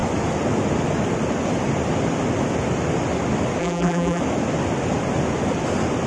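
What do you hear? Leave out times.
Muddy river in flood after rain, rushing steadily.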